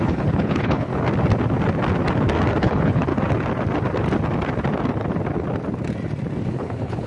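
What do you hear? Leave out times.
Wind buffeting the microphone of a Yamaha Lander 250 motorcycle on the move, loud and unsteady, with road and engine noise underneath.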